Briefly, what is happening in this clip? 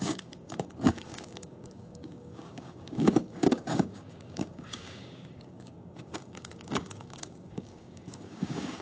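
A knife that is not very sharp cuts and saws through packing tape on a cardboard box. The tape tears and crackles, and the cardboard scrapes and crunches in irregular bursts with sharp clicks.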